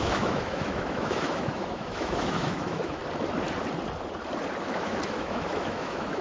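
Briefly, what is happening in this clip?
Fast-flowing creek water rushing over riffles, a steady rushing noise, with some wind buffeting the microphone.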